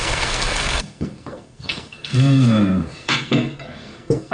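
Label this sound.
dishes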